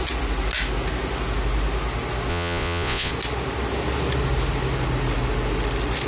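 Agfa Super Silette-L 35 mm camera being worked by hand, its shutter and winding mechanism clicking: one sharp click just under a second in, a quick run of three or four small clicks about halfway, and a few faint clicks near the end.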